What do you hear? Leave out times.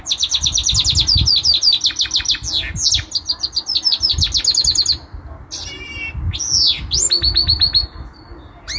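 Goldfinch mule (goldfinch × canary hybrid) singing in phrases of fast, high trills and twitters mixed with canary-like notes, with short pauses between them, over a low rumble.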